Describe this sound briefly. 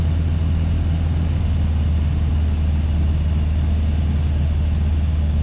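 Cessna 150's four-cylinder Continental O-200 engine and propeller running steadily in flight, heard inside the cabin as a loud, even drone with a strong low hum.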